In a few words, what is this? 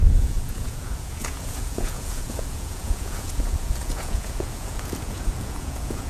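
footsteps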